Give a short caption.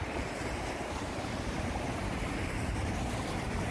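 Outdoor street ambience: a steady rush of passing traffic, with wind buffeting the microphone in a low, gusty rumble.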